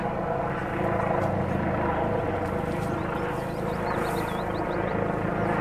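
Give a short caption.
Steady engine drone, an even hum that swells and eases slightly, with faint voices.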